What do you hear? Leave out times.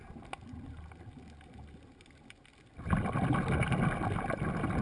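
Scuba diver breathing underwater through a regulator.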